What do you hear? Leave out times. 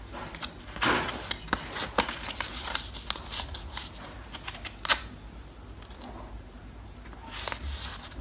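Sheets of paper being sliced with the sharpened edge of a knife made from a motorbike brake disc: a series of short rasping cuts and tears with quiet gaps between.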